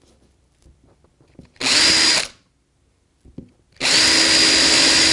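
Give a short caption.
Makita cordless drill drilling holes through foam trackbed into the wooden baseboard, its motor running at a steady speed with a constant whine.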